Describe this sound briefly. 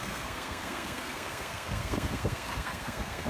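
Shallow ocean surf washing and fizzing over the sand, a steady rush.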